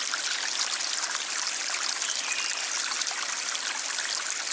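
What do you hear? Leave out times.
Stream flowing steadily: a continuous hiss of running water, strongest in the upper range with little deep rumble.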